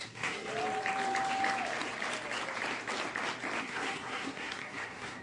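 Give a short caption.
Audience applauding.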